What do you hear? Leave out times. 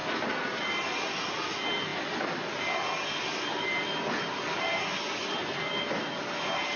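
Steady machinery din of a steel forge shop.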